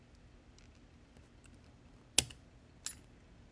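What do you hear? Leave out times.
Sharp metallic clicks of the steel parts of a Maxim MG08 gun lock being worked apart and handled with a small screwdriver.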